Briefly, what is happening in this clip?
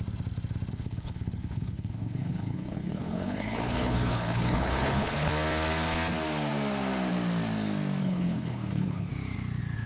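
Honda Vario 125 scooter engine, bored to about 153 cc, run with its CVT cover off.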